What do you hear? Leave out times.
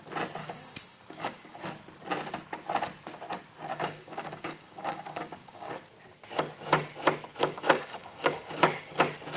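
Korean whittling knife shaving a softwood block round: a quick knock.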